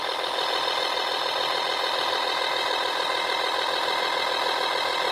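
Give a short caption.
Engine sound of a remote-controlled model construction vehicle running steadily, with a repeating high beep and a few brief changes in pitch.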